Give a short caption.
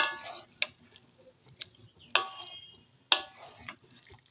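Metal spoon clinking against a kadai while ginger and cumin paste is stirred into simmering curry: about seven sharp clinks, each ringing briefly, at uneven intervals.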